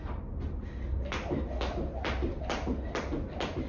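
Skipping with a jump rope: sharp slaps of the cord against the floor with each turn, together with light shoe landings, at a steady pace of about two a second.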